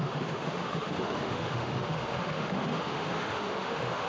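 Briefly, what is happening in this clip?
OO gauge model train running past on the layout's track.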